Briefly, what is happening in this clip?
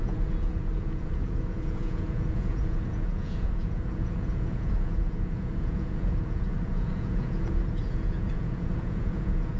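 Steady cabin noise inside a Boeing 787-9 airliner: a deep, even rumble with a few faint steady hums above it, holding level throughout.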